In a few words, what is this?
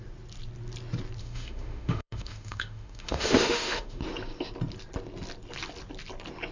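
food mixing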